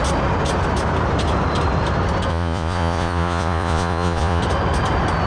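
Diesel-electric road-switcher locomotive's engine running with a steady low rumble, its stacks pouring out heavy exhaust smoke, with sharp high clicks repeating several times a second over it.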